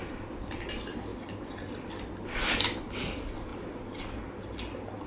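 Labrador retriever eating a pani puri off a sofa cushion: faint wet chewing and smacking with a few soft clicks, one louder smack about two and a half seconds in.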